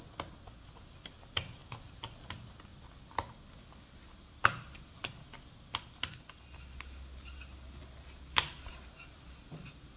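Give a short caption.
Wooden rolling pin and hands working stuffed dough on a countertop: scattered sharp clicks and knocks at irregular moments as the pin is set down and rolled, over a low steady background hum.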